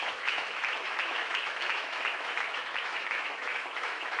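Audience applauding, many people clapping at a steady level.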